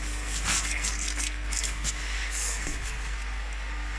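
Steady low hum of the pond pump running water through the PVC pipework, under an even hiss, with a few light knocks as the pipe union and valve are handled during a leak test.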